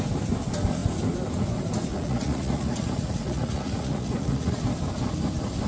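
Steady city street ambience: a continuous low engine-like rumble under an even background noise, with no distinct events.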